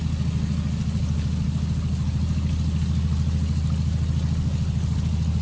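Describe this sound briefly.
Toyota Land Cruiser engine running as a steady low drone, heard from inside the cabin while the vehicle wades through deep floodwater.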